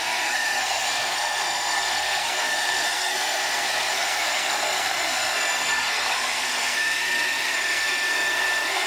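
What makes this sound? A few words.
hair dryer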